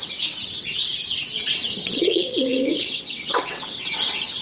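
Mixed flock of pigeons and chickens feeding: constant high chirping from many birds, one lower call a little past one and a half seconds in, and a few sharp clicks.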